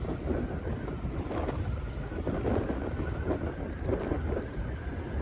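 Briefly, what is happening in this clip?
Motorcycle riding along: the engine running steadily under road noise, with wind gusting on the microphone.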